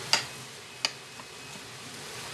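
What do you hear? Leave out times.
Vegetables sizzling as they fry in a pressure-cooker pot, stirred with a ladle that gives sharp clicks against the cookware.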